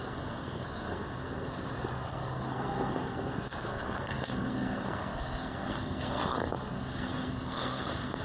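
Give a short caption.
Insects calling steadily and faintly: a continuous high buzz and a lower chirp that repeats at an even pace. Footsteps on a concrete sidewalk and scattered sharp clicks come through above them.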